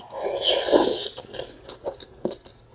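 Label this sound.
eating noodles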